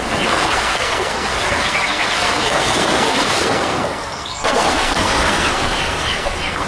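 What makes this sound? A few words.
water ambience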